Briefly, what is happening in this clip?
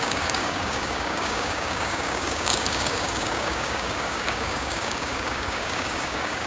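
Lamb chops sizzling over a hot charcoal grill, fat spitting and flaring on the coals.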